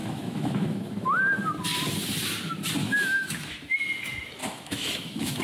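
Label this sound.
whistling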